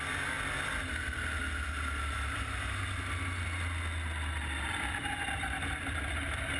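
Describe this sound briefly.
Vintage supermodified race car's engine heard from the cockpit, revving up along the straights and dropping off into the turns, over and over lap after lap.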